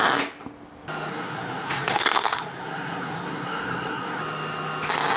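MIG welder laying three short tack welds, each about half a second long and a couple of seconds apart, fixing the ears of a small scrap-metal piece.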